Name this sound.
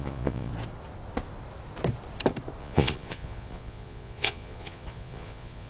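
door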